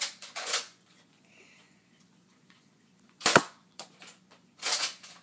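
Nerf Retaliator pump-action foam dart blaster being worked and fired. Short plastic priming strokes come just after the start, one sharp snap of a shot comes just under three and a half seconds in, and two more priming strokes come near the end.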